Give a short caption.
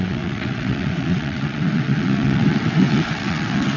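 Steady low engine rumble of street traffic.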